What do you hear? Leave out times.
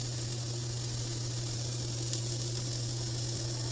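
Chopped onions and curry leaves frying in ghee in a wok: a steady, gentle sizzling hiss over a low hum.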